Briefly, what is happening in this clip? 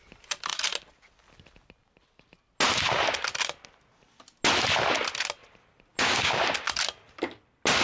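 Ten .30-06 rifle shots from a Sako 85 bolt-action rifle, fired rapidly, each echoing briefly, with lighter clicks of the bolt being worked between them.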